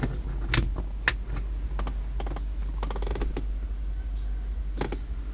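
Irregular sharp clicks and light taps of an LED festoon bulb and fingers working it into the metal contact clips of a car's plastic interior dome light housing, with a small cluster of clicks about three seconds in.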